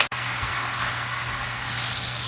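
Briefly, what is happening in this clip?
Pork pieces sizzling in hot oil in a stainless steel pan as a spatula stirs them, with repeated scraping clicks against the pan.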